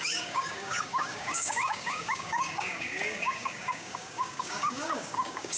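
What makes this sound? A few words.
puppy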